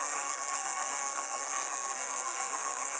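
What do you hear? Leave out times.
Miniature dynamo-style electric motor driving a scale-model drill press, running steadily with a high, hissing whine as a fine bit drills into a small copper plate.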